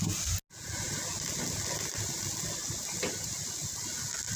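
Multigrain adai frying in oil on a non-stick tawa, sizzling faintly and steadily. The sound cuts out for a moment just after the start. Near the end there are a few light clicks as a spatula slides under the dosa to turn it.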